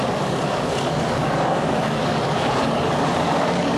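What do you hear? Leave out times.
A pack of super late model stock cars racing on a short oval. Their V8 engines run continuously and loudly, rising and falling in pitch as cars go by.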